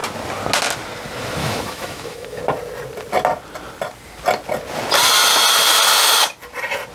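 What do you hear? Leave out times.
Cordless drill backing screws out of a control box cover.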